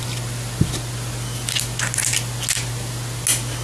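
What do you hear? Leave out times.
Ruger Vaquero .357 single-action revolver being loaded through its open loading gate: sharp metallic clicks at an uneven pace, some in quick runs, as the cylinder is turned chamber by chamber and cartridges are slid in.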